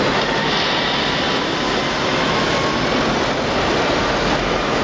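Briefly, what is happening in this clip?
Airbus A330-300's twin Rolls-Royce Trent 700 turbofans at take-off thrust.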